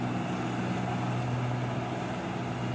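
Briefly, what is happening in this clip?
Rice combine harvester running while it cuts and threshes.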